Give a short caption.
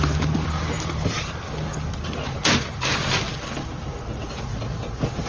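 Mink moving through gravel, straw and feathers under a wooden board.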